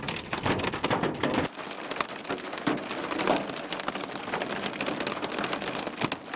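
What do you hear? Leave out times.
Hail and heavy rain pelting a vehicle's roof and glass: a dense, steady patter with frequent sharp knocks from larger hailstones striking.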